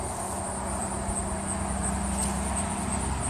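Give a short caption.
Crickets chirring, a steady high-pitched pulsing trill.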